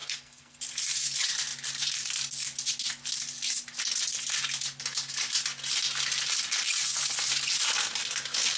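A Magic: The Gathering booster pack's foil wrapper crinkling as it is handled and torn open, a dense run of irregular crackles.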